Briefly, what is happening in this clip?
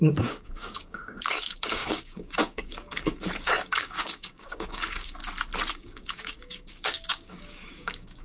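Close-miked mouth sounds of chewing thick Chinese glass noodles, which the eater feels are undercooked.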